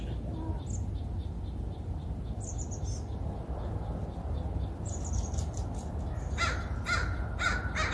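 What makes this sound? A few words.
crow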